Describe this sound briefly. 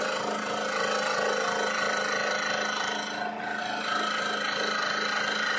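Variable-speed electric scroll saw running, its reciprocating blade cutting a small acrylic medal blank. A steady machine hum and buzz.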